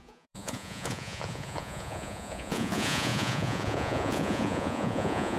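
Illyrian Pyro Double Eagle canister artillery shells firing and bursting in the air: a string of sharp bangs, the loudest a pair about three seconds in and another a second and a half later, with a steady noisy hiss of the bursts between them.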